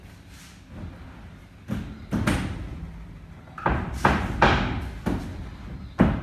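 Irregular heavy knocks and thuds on chipboard mezzanine floor sheets as they are worked into place, about eight in all, mostly in the second half, each with a short echo.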